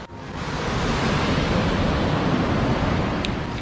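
River rapids rushing over rock ledges, a steady wash of white water that swells in over the first second after a brief drop-out.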